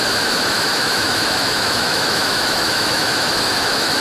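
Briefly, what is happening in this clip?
Small waterfall fed by monsoon runoff, pouring over granite boulders into a rock pool: a loud, steady rush of falling and splashing water.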